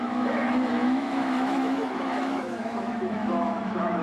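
Engines of several autograss race cars running hard at high revs on a dirt track. The steady engine note drops slightly in pitch about halfway through.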